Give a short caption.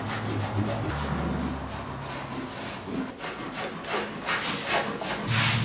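A scorp cutting and scraping across a walnut seat in quick, repeated short strokes, with shavings tearing off the wood.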